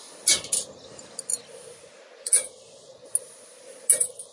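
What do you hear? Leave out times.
Sharp clicks and taps of small angle-grinder parts, hard plastic and metal housing pieces, knocking together as they are handled and pulled apart by hand.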